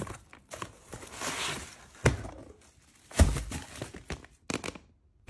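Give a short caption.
Close-up handling sounds of packing a hard-shell suitcase, with shoes, bottles and small cases set down and shuffled inside it in a dense run of small knocks, clatters and rustles.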